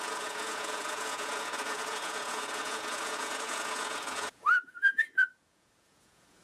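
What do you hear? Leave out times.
Battery-operated Marx Big Alarm fire truck toy's electric motor and gear drive whirring steadily as it winds the string that raises a toy fireman up the ladder.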